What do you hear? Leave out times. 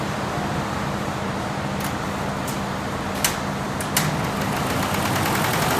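A Lejia multi-head embroidery machine with over a hundred heads running at speed: a dense, steady clatter of many needle bars over a low machine hum.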